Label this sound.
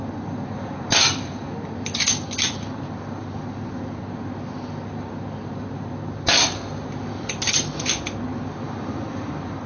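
air pistol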